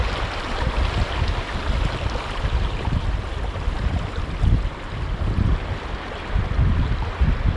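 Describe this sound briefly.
Sea waves washing in, with wind buffeting the microphone in uneven gusts of low rumble.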